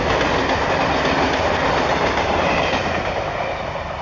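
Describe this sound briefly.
An ALCO WDM3A diesel locomotive runs past at speed with its engine working hard. A long rake of passenger coaches follows, wheels clattering over the rail joints. The sound eases off as the last coaches go by.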